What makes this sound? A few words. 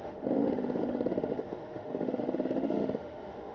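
motorcycle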